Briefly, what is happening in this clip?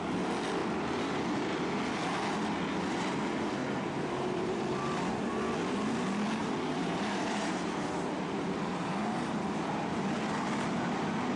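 Several BriSCA F1 stock car V8 engines racing together, overlapping, their pitch repeatedly rising and falling as the cars accelerate and back off around the oval.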